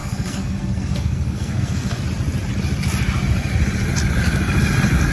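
Low rumble of a motor vehicle's engine, growing gradually louder.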